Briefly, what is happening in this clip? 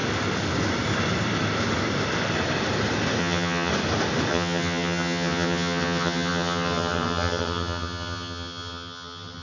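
A heavy 4,200-tonne freight train of wagons loaded with steel slabs rolling past close by.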